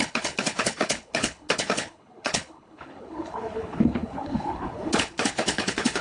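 Pneumatic nail gun firing fasteners into plywood panels in quick succession. There are two rapid runs of sharp shots, several a second, separated by a pause of about two and a half seconds.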